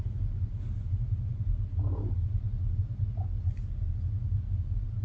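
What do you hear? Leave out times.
A steady low rumble.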